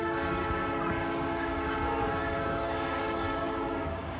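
Train air horn sounding one long blast of several notes together, cutting off abruptly about four seconds in, over a steady low rumble of the train.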